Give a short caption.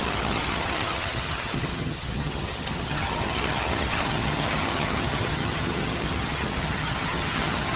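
Sea waves washing and breaking on the shore, a steady rush of surf, with wind buffeting the microphone in a low rumble.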